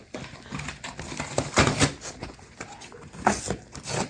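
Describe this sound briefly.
A dog tearing and chewing cardboard, with irregular crackling rips and crunches.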